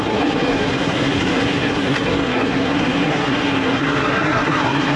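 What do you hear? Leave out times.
Motorcycle engine running at a steady cruise over a constant rush of wind and road noise.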